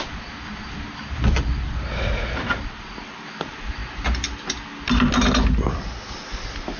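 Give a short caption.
Small metallic clicks and taps of a brake hose fitting and its bolt being handled and fitted to an ATV handlebar brake master cylinder.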